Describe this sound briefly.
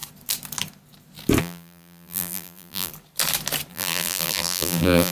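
Foil trading-card booster pack crinkling as it is handled and torn open, in bursts of rustling with sharp clicks.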